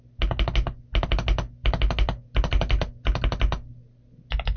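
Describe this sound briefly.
Mechanical keyboard being typed on, unmodified: a GMK67S with Gateron Glory Ultra Pro Yellow linear switches and Womier double-shot PBT keycaps.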